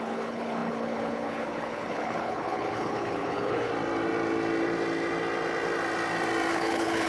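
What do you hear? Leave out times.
OS FS-120 Surpass III four-stroke glow engine, fitted with new bearings, driving the propeller of a Seagull Yak 54 RC plane in flight.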